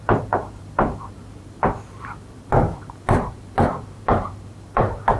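Stylus tapping and clicking against an interactive display while drawing lines: about a dozen short, sharp taps, irregular and roughly two a second.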